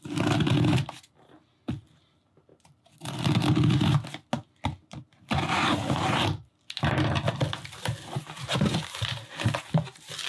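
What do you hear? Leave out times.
Hands unpacking a cardboard box: cardboard flaps and foam packing sheets scraping and rustling, broken by several dull thumps.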